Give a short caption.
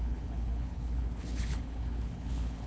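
A steady low rumble.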